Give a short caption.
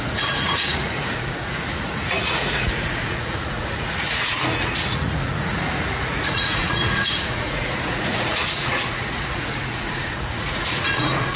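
CNC laser cutter cutting a pattern in sheet steel.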